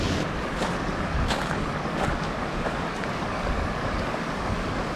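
Steady wind and distant surf noise on the open shore, with a low wind rumble on the microphone and a few faint clicks.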